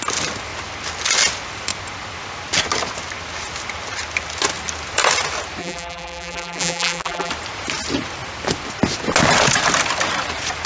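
Dry dead branches snapping and splintering as they are broken off a fallen tree: a series of sharp cracks a second or more apart, with smaller snaps between them. The loudest and longest crack comes near the end.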